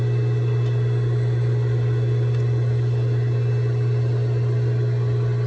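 Steady low hum, with one short click near the end.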